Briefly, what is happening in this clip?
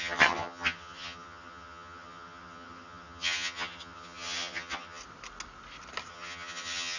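Square of origami paper rustling and crinkling in irregular bursts as it is handled and folded into a triangle, with a few sharp taps.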